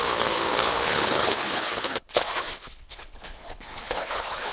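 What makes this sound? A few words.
drill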